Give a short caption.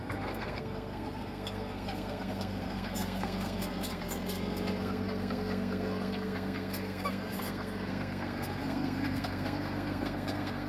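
Diesel engine of a heavy construction machine running steadily, its pitch shifting a little as it works, with scattered light clanks.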